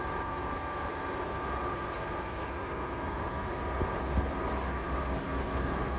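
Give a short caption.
Steady low rumble of large machinery running, with a constant whine on top.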